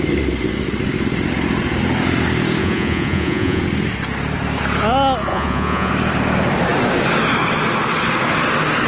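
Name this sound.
motorcycle engine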